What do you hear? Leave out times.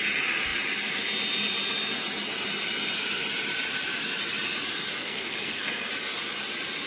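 N gauge model train running on the layout: a steady rushing noise of a small electric motor and wheels on the track.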